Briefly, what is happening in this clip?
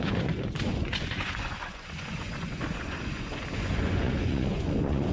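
Mountain bike riding fast downhill over dirt and gravel: wind rushing on the camera microphone and a steady rumble from the tyres and frame.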